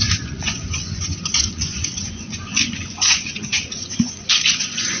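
Footsteps on a dirt path strewn with dry leaves, heard as irregular light clicks and rustles, with a few sharper ones past the middle.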